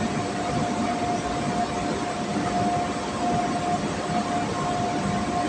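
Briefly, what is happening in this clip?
Steady mechanical drone with a constant whine running through it, even in level throughout.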